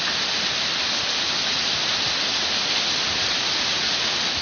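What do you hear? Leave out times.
Heavy rain falling steadily on wet ground, a constant hiss of downpour.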